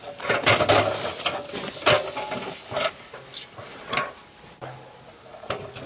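Aluminium stepladder clanking and rattling as it is carried and stood against a wall: a series of sharp metallic knocks, some ringing briefly, the loudest about one and a half seconds in.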